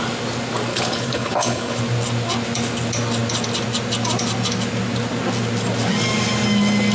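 Ratchet clicking in quick runs as a bolt is tightened at the lower mount of a motorcycle crash bar, mostly in the first half, with one sharp metallic knock about one and a half seconds in.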